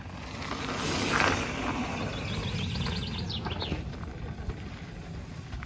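Mountain bike passing close on a gravel trail, its tyre noise swelling to a peak about a second in and then fading. Birds chirp briefly a second or two later.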